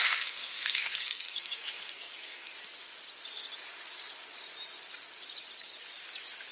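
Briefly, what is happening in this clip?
Small waves washing onto a pebble beach: a steady hiss of water that swells several times.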